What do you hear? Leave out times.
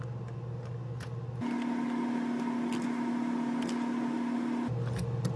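Ratchet with a 10 mm socket tightening the ignition coil's hold-down nut: scattered light clicks of the ratchet over a steady low hum.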